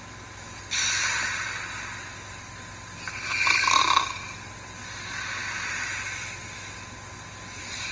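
Breathy, hissing breath sounds that swell and fade three times, loudest about four seconds in, over a faint steady hum.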